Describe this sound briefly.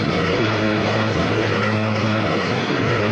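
ED4M electric train pulling out of the platform.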